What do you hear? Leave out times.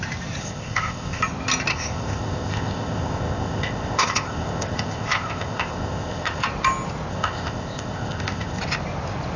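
Irregular light clinks and clicks of small metal gear being handled, about a dozen scattered through, some ringing briefly, over a low steady background rumble.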